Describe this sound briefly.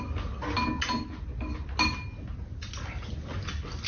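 Chopsticks and spoons clinking and scraping against ceramic bowls and a metal pot while two people eat.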